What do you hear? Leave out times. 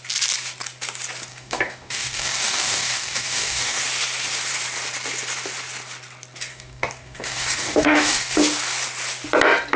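Black plastic bin bag crinkling and rustling as hands fold and handle it.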